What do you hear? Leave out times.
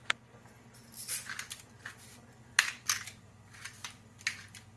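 Hand-twisted pepper mill grinding peppercorns in a string of short, irregular crunching grinds.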